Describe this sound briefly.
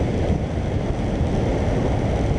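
Steady rush of wind on the microphone with the road and engine noise of a Suzuki GSX1400 motorcycle cruising at road speed.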